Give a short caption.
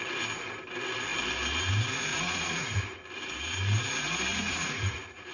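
Battery-powered electric motor spinning up and back down under a hand-worked throttle, over a steady hiss.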